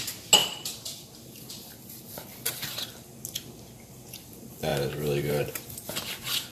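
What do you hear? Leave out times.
A long slicing knife cutting through smoked brisket on a plastic cutting board, with scattered clicks and knocks as the blade meets the board.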